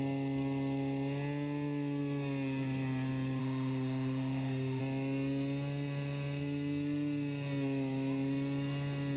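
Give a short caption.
Radio-controlled model airboat's motor and propeller running at a steady pitch, dropping slightly a few times.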